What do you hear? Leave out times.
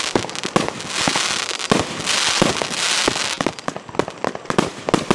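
Spook Fireworks Assassin 48-shot 1.3G barrage cake firing.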